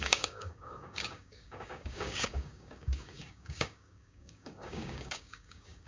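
Pokémon trading cards being handled and slid against one another as a freshly opened pack is sorted: a run of light paper flicks and clicks, the sharpest a few seconds apart.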